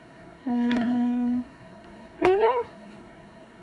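Two short vocal calls: a level call about a second long, then a shorter one that rises and falls in pitch.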